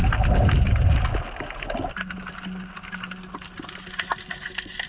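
Underwater sound picked up by a submerged camera: a muffled low rush of water for about the first second and a half, then a steady crackle of many small clicks. A low steady hum comes in about two seconds in.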